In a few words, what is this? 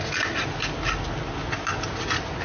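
rotary tool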